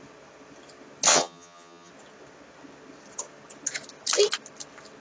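A pack of My Little Pony trading cards being opened by hand: one sharp crackle of packaging about a second in, then lighter clicks and crinkles near the end.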